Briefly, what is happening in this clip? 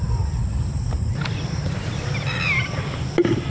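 A stone knocking against a terracotta flowerpot to crack it off a young fruit tree's root ball.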